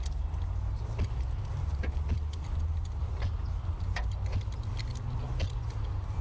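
Spark plug wrench turning a new spark plug into the cylinder head of a Lada Kalina's 8-valve engine, with scattered light metallic clicks, over a steady low rumble.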